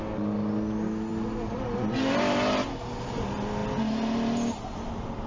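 Toyota Chaser JZX100's turbocharged 1JZ-GTE straight-six running under way, heard from inside the cabin, its note stepping up and down in pitch. A short rushing hiss cuts in about one and a half seconds in and lasts under a second.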